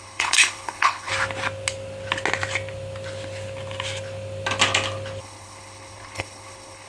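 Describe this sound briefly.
A few scattered small clicks and taps as batteries are handled out of their blister pack and set into a plastic toy's battery compartment, over a faint steady hum.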